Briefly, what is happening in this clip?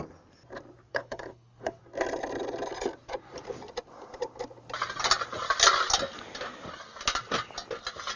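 Metal gutter brackets being knocked into place with a mallet.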